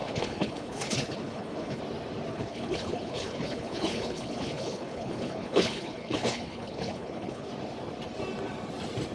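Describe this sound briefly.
Passenger train running slowly out of a station, heard from the coach doorway: a steady rumble of wheels on rail with irregular clicks over rail joints and points.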